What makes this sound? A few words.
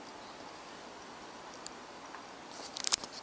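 clicks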